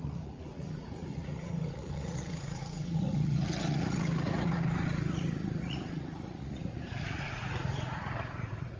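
A motor vehicle's engine running nearby, growing louder to a peak about halfway through and then fading away, as if passing by.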